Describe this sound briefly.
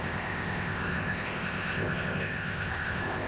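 Snowmobile engine running steadily while the machine cruises along a packed snow trail.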